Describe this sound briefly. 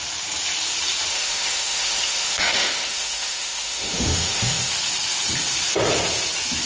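Hot oil sizzling steadily as food fries in a pan, with a few sharp knocks and clicks scattered through.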